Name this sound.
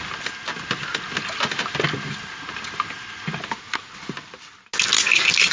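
fish scaling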